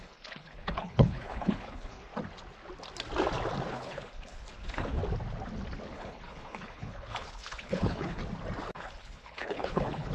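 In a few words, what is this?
canoe paddling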